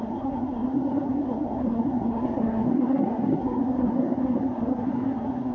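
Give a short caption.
Homemade sheet-metal furnace running with air forced in by a multicopter brushless-motor blower: a steady, loud rushing noise that grows slightly louder.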